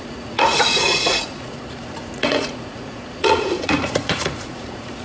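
A small monkey handles a zucchini on a kitchen counter: a brief rustle of paper and plastic, then a few sharp knocks and light ticks against the countertop. A faint steady hum runs underneath.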